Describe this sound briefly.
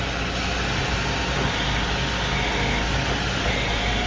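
Heavy excavator diesel engine running steadily at an even pitch, with no revving or knocks.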